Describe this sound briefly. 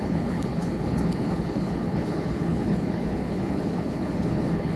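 Airliner cabin noise from inside an Airbus A321 taxiing: a steady engine hum at low taxi power over an even rushing noise.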